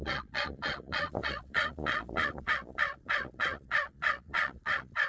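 A turkey calling in a long, even run of about twenty quick yelping notes, roughly four a second, that starts and stops abruptly, over a low rumble.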